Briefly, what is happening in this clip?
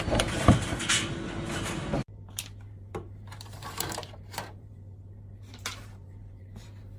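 Snack vending machine humming.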